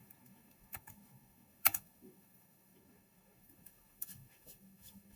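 A few isolated clicks of a computer mouse or keyboard, the loudest about two seconds in, over near-silent room tone.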